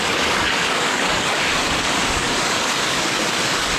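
Snowmelt water rushing steadily, sheeting down a granite gully and running through a tunnel under avalanche snow.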